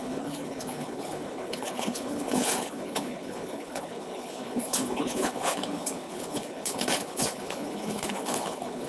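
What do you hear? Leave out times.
Orange utility knife cutting through packing tape and cardboard on a shipping box, with irregular sharp clicks, knocks and scraping as the box is handled on a wooden desk.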